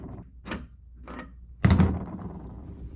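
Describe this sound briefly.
Steel eye bolts being hand-unscrewed from the Superstrut channel that holds a solar panel's aluminium frame to a car roof rack: a dense run of small metal clicks, scrapes and rubbing, with several louder knocks as the panel is loosened and lifted.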